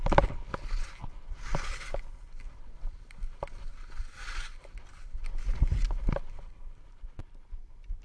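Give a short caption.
Skis running over snow, with a steady low wind rumble on the camera's microphone. Hissing scrapes swell several times as the skis turn.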